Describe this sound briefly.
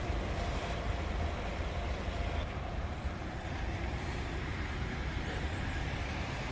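Queue of cars idling and edging forward: a steady low rumble of engines and traffic.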